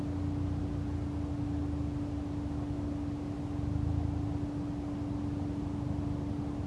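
Steady machine hum, one unwavering low tone, over a low rumble that swells briefly about three and a half seconds in.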